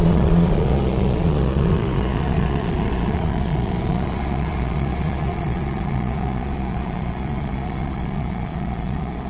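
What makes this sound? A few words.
tractor engine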